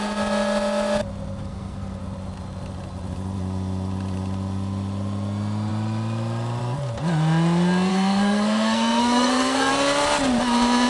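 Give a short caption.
Yamaha FZ6 S2's 600 cc inline-four engine under way, heard from the rider's seat with wind rushing past. It pulls up in pitch through the gears.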